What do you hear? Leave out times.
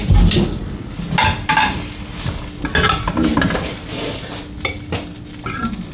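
Plates and serving utensils clinking and clattering in short scattered knocks as food is dished out onto plates, over a steady kitchen hiss.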